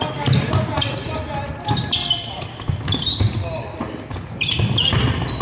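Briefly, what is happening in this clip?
A basketball bouncing irregularly on a hardwood gym floor during live play, with sneakers squeaking and players' voices echoing around the gym.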